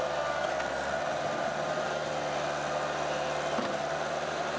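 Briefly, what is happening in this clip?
Bobcat 863 skid-steer loader's diesel engine running steadily under work as the machine moves and tips and lowers its bucket, with a steady whine above the engine note.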